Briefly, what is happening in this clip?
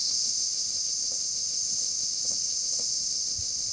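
Steady, high-pitched chorus of insects chirring without a break.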